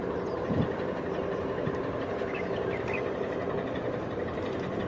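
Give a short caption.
A large container ship's machinery humming steadily as it passes close by, with several constant tones over a noisy rumble. Faint high chirps of small birds come and go over it.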